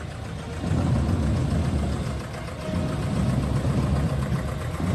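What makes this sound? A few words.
vehicle engine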